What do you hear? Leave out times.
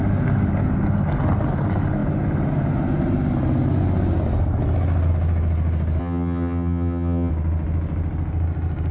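Semi-trucks coming down a steep mountain grade on their diesel engine brakes: a low, pulsing engine-brake rumble that grows steadily louder as a truck approaches.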